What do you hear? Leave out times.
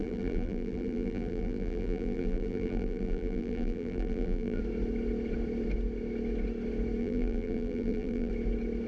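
Motorboat engine running steadily at speed, with the wake rushing behind.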